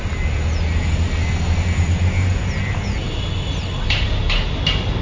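Small birds chirping in short high calls, a few scattered at first and then three quick calls close together about four seconds in, over a steady low rumble.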